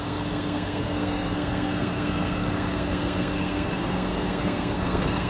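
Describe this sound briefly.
Rooftop fume-scrubber exhaust blowers and ducting running with a steady mechanical hum.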